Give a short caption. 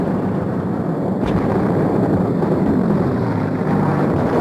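Battle sound of propeller warplane engines droning, mixed with explosions and anti-aircraft gunfire.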